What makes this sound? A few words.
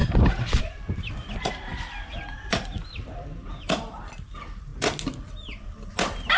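rooster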